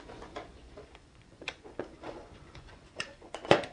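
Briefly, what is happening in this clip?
Handling noise from working the old toothed rubber carriage belt out of the plastic print carriage of an HP Designjet plotter: scattered small clicks and taps of plastic.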